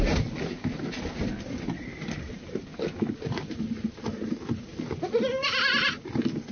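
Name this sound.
goat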